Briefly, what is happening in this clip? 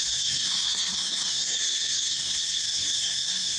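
Steady, high-pitched insect chorus buzzing without a break, with a few faint short squeaks from young monkeys now and then.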